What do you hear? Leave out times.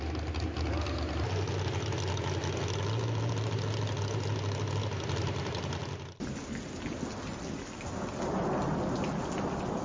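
Small-block V8 of a 4x4 pulling truck (410 cubic inch limit) running flat out at steady high revs, as in a sled pull.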